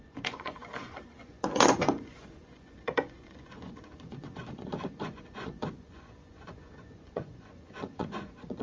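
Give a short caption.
Hand chisel paring wood out of a butt-hinge mortise: irregular scraping, slicing strokes with small clicks. A few louder short strokes stand out.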